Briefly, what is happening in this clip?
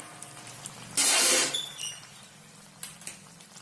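A metal lid is taken off a wok of simmering eggplant curry.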